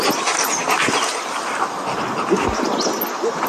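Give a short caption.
German Shepherd and handler moving on artificial turf: irregular short scuffs and clicks of footfalls and leash.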